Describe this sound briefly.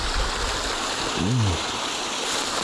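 Bracken fronds brushing and rustling against the body and a pole-mounted GoPro microphone while someone pushes through dense ferns, with irregular low handling rumbles and knocks on the mic.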